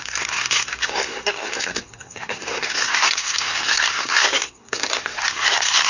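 Inflated white 260 latex modelling balloon rubbing under the fingers as three bubbles are twisted together at once. The rubbing gets louder about two and a half seconds in and breaks off briefly about four and a half seconds in.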